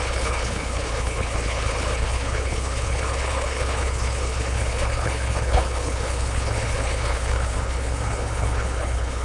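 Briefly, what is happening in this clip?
Vehicle engine idling steadily as a low rumble.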